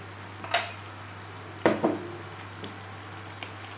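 Fish curry simmering in a wok over a portable gas stove with a steady hiss, broken by three sharp knocks of kitchen utensils, the loudest a pair about two seconds in.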